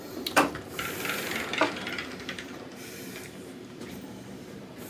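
Sliding barn-style door rolling along its track, with a rubbing scrape and two knocks about half a second and two seconds in.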